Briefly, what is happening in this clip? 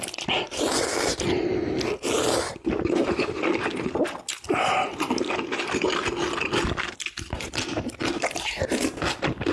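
A person eating ramen.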